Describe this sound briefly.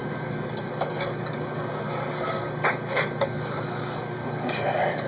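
Scattered clicks and knocks of hands working an Elna TSP 72C sewing machine while it is stopped: the stitched cloth is taken from under the foot and the stitch-selector knob is turned for the next pattern.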